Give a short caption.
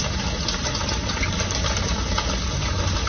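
Udon noodles frying in oil in a pan on high heat: a steady, soft sizzling hiss with scattered small crackles.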